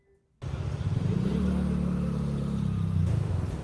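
City street traffic noise, starting abruptly about half a second in. A motor vehicle's engine passes close by, its low hum rising and then falling in pitch over about two seconds.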